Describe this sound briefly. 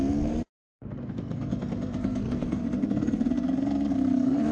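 Husqvarna WR 250 two-stroke enduro motorcycle engine heard from on the bike, revving up and down over and over as it is ridden along a trail.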